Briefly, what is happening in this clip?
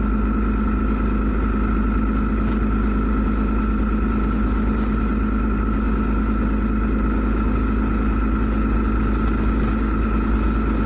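Yamaha 950 V-twin motorcycle engine running steadily at cruising speed, with constant wind rush on the microphone.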